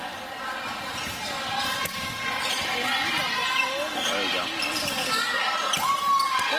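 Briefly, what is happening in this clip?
Indoor volleyball play: the ball being struck and landing in repeated slaps and thuds on the hard court. Players and spectators call out and chatter over it throughout.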